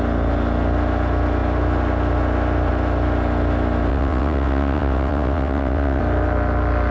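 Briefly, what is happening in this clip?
Paramotor engine and propeller running steadily in flight, a loud, even drone that holds one pitch throughout.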